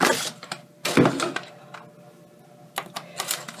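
A few light clicks and taps of hands handling papercraft tools and pieces on a desk, with one sharper knock about a second in and a short cluster of clicks near the end.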